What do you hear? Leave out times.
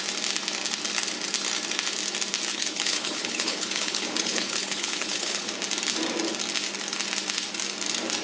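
Stick-welding arc crackling steadily as a Polaris AAA low-hydrogen rod is burned at 120 amps from a Lincoln tombstone welder through rusty, mill-scaled, painted and greased steel.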